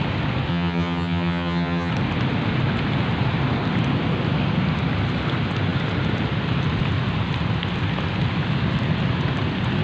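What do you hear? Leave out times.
Steady rushing background noise with no distinct sounds standing out, heaviest in the low range.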